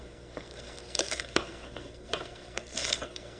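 Pincers prying a worn rubber heel pad off a leather boot heel: a run of short tearing and crunching sounds with a few sharp clicks, starting about a second in, as the rubber pulls away from the heel block.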